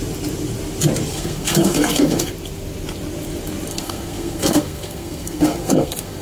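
A ladle stirring broth in a metal pot: soft scrapes and knocks against the pot, a cluster of them about a second in, then a few more near the middle and end, over a faint steady hum.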